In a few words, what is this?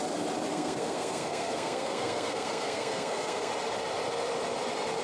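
freight train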